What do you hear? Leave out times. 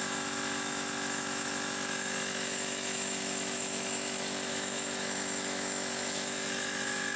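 EPAuto 12 V portable tire inflator running steadily under load as it pumps up a low car tire.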